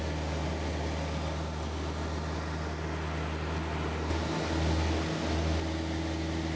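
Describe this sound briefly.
Cessna 172's piston engine and propeller droning steadily, heard from inside the cockpit in flight.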